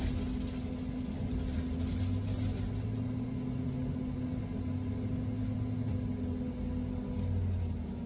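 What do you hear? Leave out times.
Cabin noise inside a transit bus crawling in traffic: a steady engine rumble with a low hum whose pitch rises and falls as the bus pulls ahead and slows.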